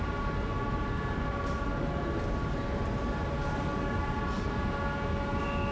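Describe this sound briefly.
Escalator running.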